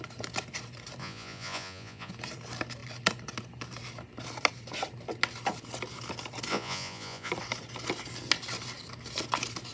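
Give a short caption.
Sheets of white origami paper rustling and crinkling as they are folded and creased by hand, with many small irregular crackles and clicks.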